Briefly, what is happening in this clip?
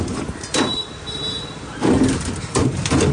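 Clear plastic bag of ice being handled and set down into a steel tray: several short clunks and plastic rustles. Steady street traffic runs underneath.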